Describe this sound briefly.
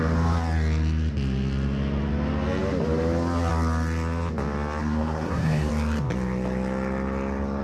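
Racing motorcycles passing one after another at speed, each engine note rising and falling in pitch as the bike goes by, with a steady low rumble underneath.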